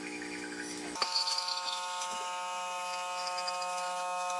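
MiiCoffee Apex espresso machine's pump humming steadily as it pulls a shot. About a second in there is a click and the hum shifts in pitch, then runs on steadily.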